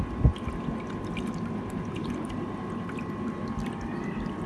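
Water trickling and sloshing over a sturgeon as hands work at its mouth, with small wet clicks and one thump about half a second in, over a steady high hum.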